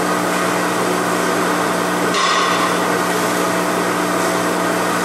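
Steady low electrical hum and hiss from a church's microphone and sound system, with one short soft noise about halfway through.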